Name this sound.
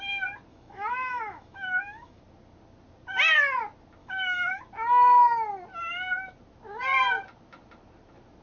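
cat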